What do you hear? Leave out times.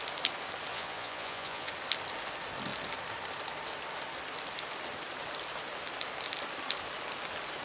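Steady rain falling, with many small, sharp drop hits.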